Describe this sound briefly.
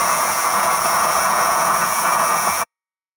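Hypertherm Powermax 30 air plasma cutter's torch cutting through steel plate.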